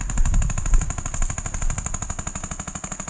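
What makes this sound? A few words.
paintball marker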